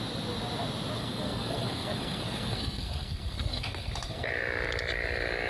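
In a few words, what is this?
balloon burner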